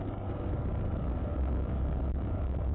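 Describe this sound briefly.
Inverted Rotax 582 two-stroke engine turning a wooden three-blade propeller, heard from inside the Avid Flyer's cockpit in flight. The engine runs loud and steady, its note shifting several times as the rpm is brought down.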